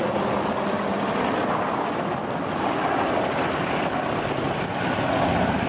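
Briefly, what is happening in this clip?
AS332 M1 Super Puma helicopter flying overhead: a steady, loud rush with the fast, even chop of its rotor blades.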